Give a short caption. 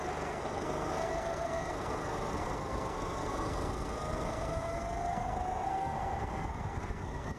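Onboard sound of a Sodikart go-kart's engine at speed, its note rising and falling with the revs as the kart runs through the corners.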